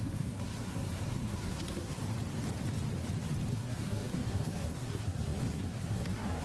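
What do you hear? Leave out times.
Steady heavy rain with a continuous low rumble of thunder, as in a rainstorm recording.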